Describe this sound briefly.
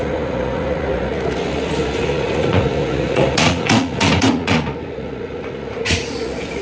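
Steady hum and rumble inside an M7 commuter railcar.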